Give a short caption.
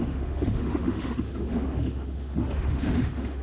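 Boat motor running steadily, with wind buffeting the microphone and irregular splashes and knocks of water against the hull.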